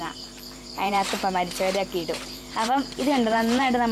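Crickets chirring steadily in a high, even pulse, under a voice whose pitch wavers up and down, with a brief soft hiss about a second in.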